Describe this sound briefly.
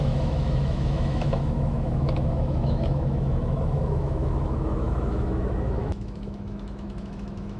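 An engine running steadily with a deep hum.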